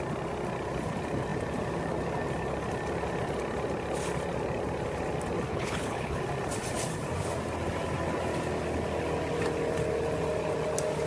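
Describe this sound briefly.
Motorcycle riding along a road: steady engine and road noise, with a few sharp clicks scattered through it.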